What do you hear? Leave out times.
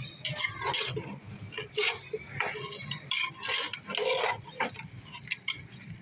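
A metal spoon scraping and clinking against the inside of a metal pot in quick, irregular strokes as beef pieces in a thick yogurt masala are stirred and fried.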